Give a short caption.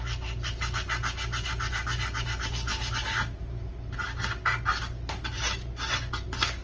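Fine-grit sanding pad rubbed in quick back-and-forth strokes over a red styrene plastic model-car kit part.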